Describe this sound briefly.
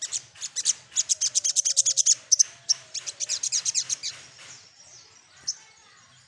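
Caged sogok ontong sunbird singing.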